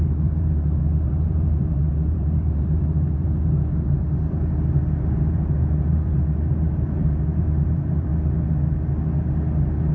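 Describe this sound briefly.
Steady cabin noise of a jet airliner in flight, heard beside the engine: a loud low drone with a few held low tones under a rush of air.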